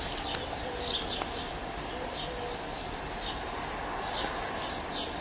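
Small birds chirping in the background, a string of short, high chirps several a second, over a steady hiss.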